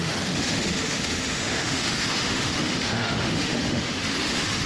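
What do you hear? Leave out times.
Mountain bike rolling along a dirt singletrack: steady tyre and trail noise mixed with wind buffeting the microphone.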